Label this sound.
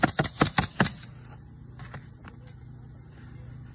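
nail gun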